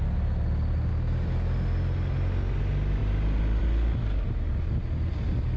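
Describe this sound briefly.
BMW R1250 GS's 1254 cc boxer-twin engine running under way, its pitch rising and falling with the throttle through the bends. Heavy wind rumble on the bike-mounted microphone sits underneath.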